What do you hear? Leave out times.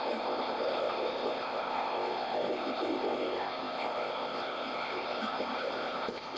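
Shortwave AM broadcast speech from a Sony ICF-2001D receiver's speaker, the voice muddied by steady hiss and noise.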